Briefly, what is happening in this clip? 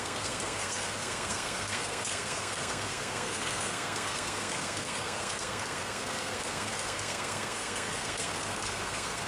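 Steady rain falling, an even hiss of many small drops.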